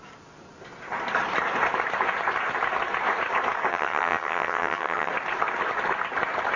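Theatre audience applauding, breaking out about half a second in and continuing steadily.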